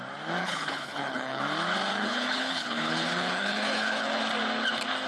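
Volvo 850 T5's turbocharged five-cylinder and a Vauxhall Nova turbo launching side by side off a drag-strip start line, revving hard and changing up through the gears, the pitch climbing and dropping back at each shift before holding steady. The Volvo's front tyres spin and squeal on the launch.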